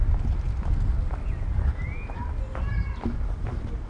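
Footsteps on brick pavement over a steady low rumble, with a few brief high chirps about two and three seconds in.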